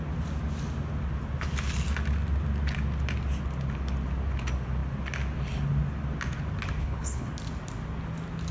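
Clear plastic blister tray of a modelling-dough set crinkling and clicking in short bursts as plastic shape cutters are pried out of it, over a steady low hum.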